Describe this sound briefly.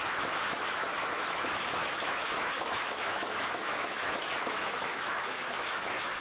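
Audience applauding steadily, a dense patter of many hands clapping.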